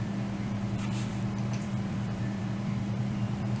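A steady low hum, like a small machine or appliance running in the room, with a couple of faint light rustles.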